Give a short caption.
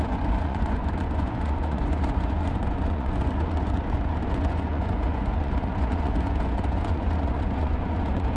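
Rocket Lab Archimedes methane–liquid-oxygen rocket engine in a hot-fire test.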